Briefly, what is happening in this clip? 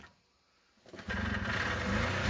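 Ski-Doo Everest 440 snowmobile's two-stroke engine being pull-started cold after priming.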